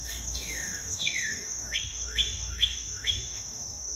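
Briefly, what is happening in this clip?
A steady high-pitched insect chorus.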